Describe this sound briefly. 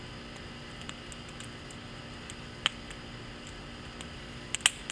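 Teepee-stacked wood fire in a firepit crackling.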